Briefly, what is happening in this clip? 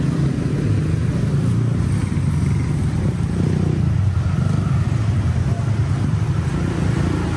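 Steady low rumble of motor traffic, with faint voices in the background.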